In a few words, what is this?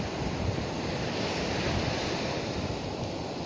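ocean waves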